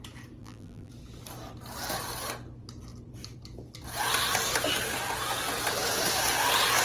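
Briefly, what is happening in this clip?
A few faint clicks.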